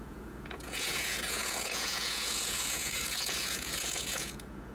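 A sheet of paper crumpled and crushed by hand: dense crinkling that starts about a second in and stops shortly before the end.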